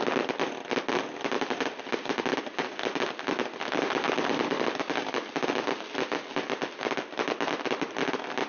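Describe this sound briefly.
Fireworks display with aerial shells bursting in quick succession.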